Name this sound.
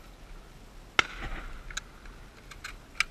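shotgun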